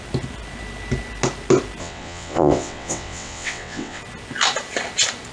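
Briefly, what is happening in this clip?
Scattered light clicks and taps of small plastic diamond-painting drill pots being picked up, handled and set down.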